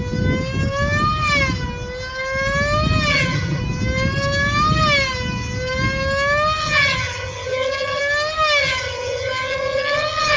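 Small high-revving two-stroke glow engine of a control line combat plane running flat out as it circles on its lines, its pitch rising and falling about every two seconds with each lap. The sound stops suddenly near the end.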